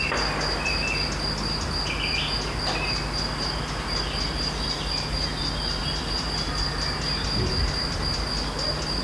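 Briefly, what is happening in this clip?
Crickets chirping in a steady, rapid high-pitched pulse, with brief bird chirps now and then.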